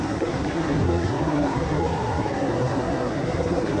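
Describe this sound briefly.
Steady machine hum made of several held tones over a low uneven rumble, its pitch shifting slightly now and then.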